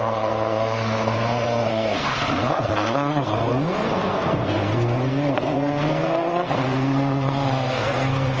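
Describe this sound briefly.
Ford Focus WRC rally car engine revving hard, its pitch rising and falling repeatedly through gear changes and lifts.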